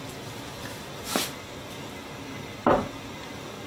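Salt poured from a canister into a stainless steel pot of raw vegetables, a short soft hiss about a second in. A single knock follows near three seconds in, and a sharper click right at the end, as the hand works at the pot.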